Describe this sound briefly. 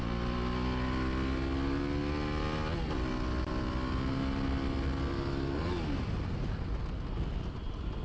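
TVS Apache RR 310's single-cylinder engine accelerating hard through the gears.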